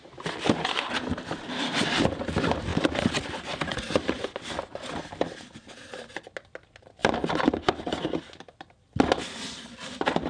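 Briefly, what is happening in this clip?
Hands rummaging through a cardboard box of small objects: items knocking, scraping and clattering against each other and the cardboard, in three bouts with quieter pauses between.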